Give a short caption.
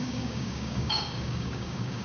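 Masala frying in oil in a kadhai, a steady sizzle over a low hum.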